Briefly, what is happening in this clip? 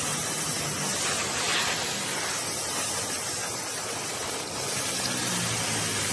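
Steady hiss of a pressurised water spray jet rinsing an air conditioner's coil fins, changing abruptly a few times.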